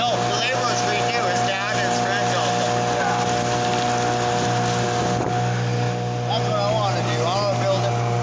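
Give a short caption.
A motorboat's engine running steadily while the boat is under way, a constant drone at an unchanging pitch.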